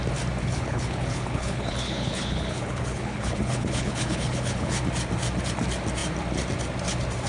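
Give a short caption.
Menudo sauce simmering in a pan: soft bubbling and popping over a steady low hum.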